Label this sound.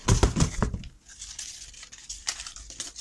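paper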